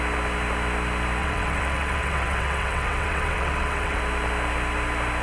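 Steady low electrical hum with a faint hiss and a thin high tone on the open radio channel between transmissions.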